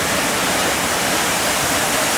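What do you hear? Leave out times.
Crushed stone aggregate pouring from a hopper railcar's open bottom outlet doors onto a steel grate. The result is a loud, steady hiss.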